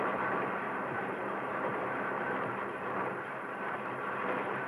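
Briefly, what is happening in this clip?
Lake freighter's engine-room machinery running with a steady, dense mechanical noise.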